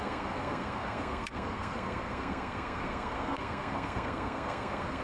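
Steady running noise of a moving train heard from inside the carriage, with a sharp click about a second in and a fainter one about three seconds in.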